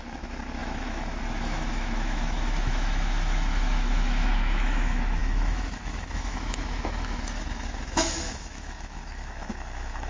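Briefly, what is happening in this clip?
Diesel engine of a semi-tractor pulling a loaded tanker trailer at low speed.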